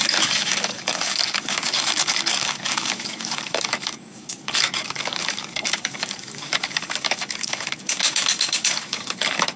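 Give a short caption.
Small steel bolts, nuts and washers clinking and rattling against each other in a plastic tray of dark cleaning liquid as they are scrubbed with brushes and handled.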